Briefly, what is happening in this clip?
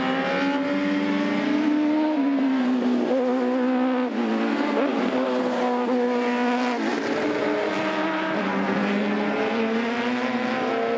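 Single-seater formula race car engines running hard, the pitch climbing through the gears and falling away again as the cars brake and pass.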